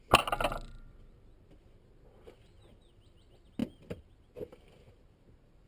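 A sharp clank about half a second in with a short rattle after it, then a few lighter knocks around the four-second mark, from hand tools being worked while cutting peat.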